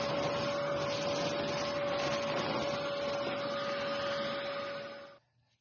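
Vacuum cleaner running steadily with a steady whine as its wand sucks up shredded paper, then cutting out a little over five seconds in.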